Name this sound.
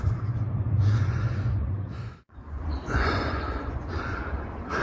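footsteps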